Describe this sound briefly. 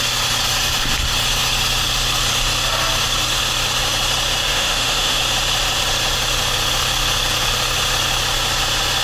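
Volvo D13 inline-six diesel truck engine idling steadily, running to show that it is a good runner. A few sharp knocks sound over it.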